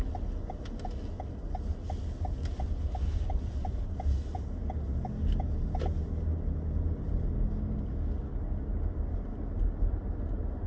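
A car driving, heard from inside the cabin: a steady low road and engine rumble, with the turn-signal indicator ticking about three times a second until about halfway through, when the turn is made and the ticking stops. The engine note then rises briefly as the car pulls away.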